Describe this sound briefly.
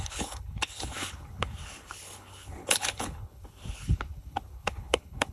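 Rubbing and knocking close to the microphone.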